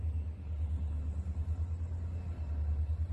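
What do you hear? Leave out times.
Diesel freight train approaching.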